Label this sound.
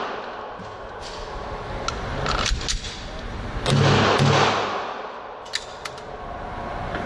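gunshots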